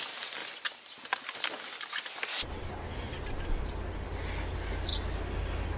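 Bicycle wheels and footsteps on a rickety wooden plank footbridge, with scattered light clicks and knocks from the boards. About two seconds in, this cuts off abruptly and a louder steady low rumble takes over.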